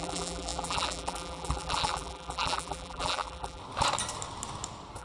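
Airsoft guns firing single shots: about six sharp cracks roughly a second apart, with a few fainter clicks between them.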